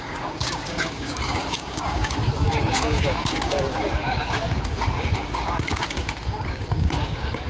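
Outdoor futsal play on an asphalt court: a series of sharp knocks of the ball being kicked and shoes striking the surface, with players and spectators calling out in the background.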